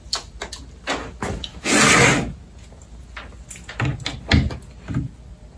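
A plastic circuit trainer box set down and slid on a wooden desk: a short scraping rush about one and a half seconds in. Light clicks and knocks from handling test leads and the multimeter come before and after it.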